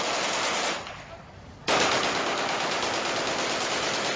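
Celebratory automatic gunfire from rifles and machine guns, many shots in rapid, overlapping bursts. The firing thins out about a second in and comes back abruptly just before two seconds, then keeps on.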